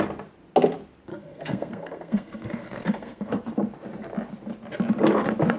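Hands working in a hard blow-moulded plastic carry case, making irregular clicks, taps and light knocks of plastic on plastic, with a louder knock just under a second in.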